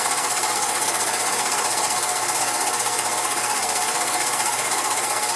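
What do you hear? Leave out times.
Film projector running: a steady, rapid mechanical clatter with a constant hum, unchanging throughout.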